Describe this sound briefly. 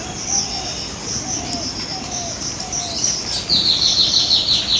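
Crickets chirping in a steady, evenly pulsing chorus.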